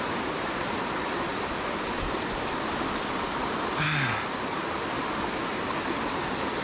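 Steady rushing of a rocky stream and waterfall, with a brief falling voice sound, like a grunt, about four seconds in.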